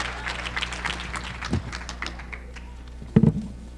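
Audience applause fading away over the first two to three seconds, then a single short low thump about three and a half seconds in.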